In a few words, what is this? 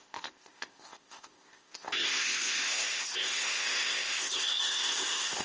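sandpaper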